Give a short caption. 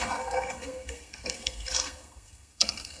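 Metal slotted spoon stirring granulated tapioca and water in a glass bowl: faint irregular clinks and scrapes against the glass, with soft sloshing of the liquid.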